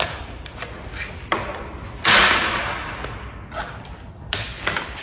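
Metallic clicks from the cocking action of a Snowpeak M60 .177 PCP air rifle as it is worked and de-cocked, with one much louder sharp bang about two seconds in that rings on briefly in the range shed, and two more clicks near the end.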